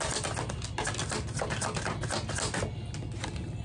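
A deck of tarot cards being shuffled by hand, the cards flicking and slapping together in rapid, irregular clicks that thin out about three seconds in.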